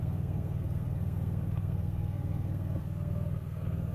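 Golf cart driving along a paved lane, a steady low rumble of the moving cart heard from on board.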